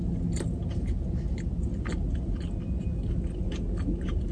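Close mouth sounds of someone chewing a mouthful of breakfast biscuit sandwich: soft, irregular small clicks and smacks, over a steady low hum.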